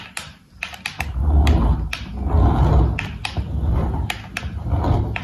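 Handling noise: scattered light clicks and knocks over a low rumble.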